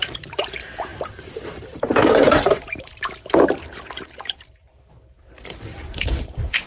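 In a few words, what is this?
fillet knife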